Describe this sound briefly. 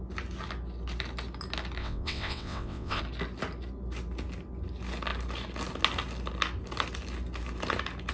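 Clear plastic wrapping crinkling and rustling as a cat paws and noses through a tray of cat food tins, with many irregular light clicks and taps.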